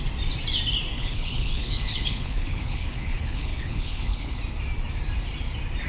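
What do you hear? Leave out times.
Woodland birdsong.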